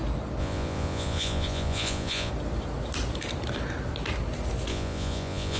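A few light, irregular taps and clicks, like fingertips tapping a phone's touchscreen, over a low steady room hum.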